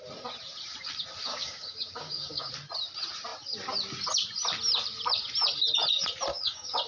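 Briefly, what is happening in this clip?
Birds chirping.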